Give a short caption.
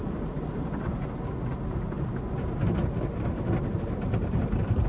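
Express conveyor car wash tunnel equipment running.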